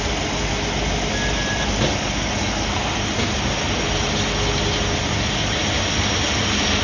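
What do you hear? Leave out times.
Diesel engine of a WM-15A track maintenance motor car running steadily as it shunts slowly past, growing louder as it nears.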